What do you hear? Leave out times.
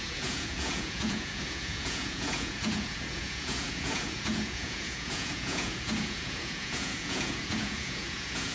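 Automatic twin-parallel wire stripping, crimping and tin-soldering machine running its cycle: short, sharp bursts of compressed air from its pneumatic actuators repeat in a quick, uneven rhythm over a steady hiss.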